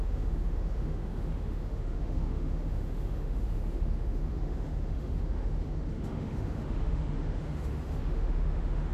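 Passenger ferry's engine droning steadily, heard on board as an even low hum with a rushing noise over it.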